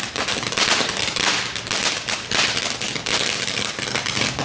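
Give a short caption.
Ground firework fountain spraying sparks.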